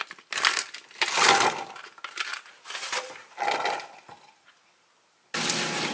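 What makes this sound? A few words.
knife chopping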